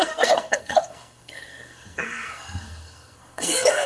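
People laughing and chuckling in short bursts, then a quiet pause of a couple of seconds, then voices and laughter starting again near the end.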